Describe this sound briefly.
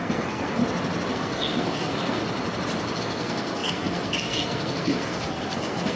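Steady low rumble of a distant electric-hauled freight train approaching on the line, with small birds chirping in short calls now and then.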